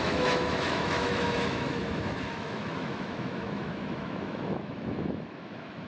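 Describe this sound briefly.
Jet engines of a Kuwait Airways Boeing 777 on final approach as it passes low overhead.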